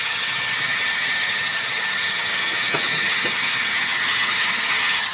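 Small Dremel rotary tool running steadily with a hissing grind as its bit pockmarks the inside of an acrylic pipe stem, roughening it so epoxy can grip. Near the end the motor switches off and its hum falls away.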